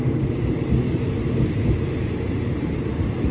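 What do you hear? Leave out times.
Alsthom diesel-electric locomotive hauling a passenger train into the station.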